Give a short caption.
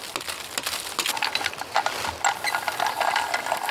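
Hand drill boring into a birch trunk.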